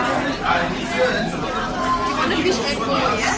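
Speech: people talking, with chatter behind.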